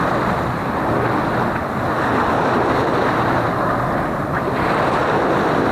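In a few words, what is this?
ocean waves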